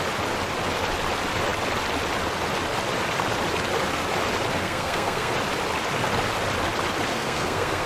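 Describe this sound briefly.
The Kitimat River rushing steadily, an even unbroken water noise with no separate events standing out.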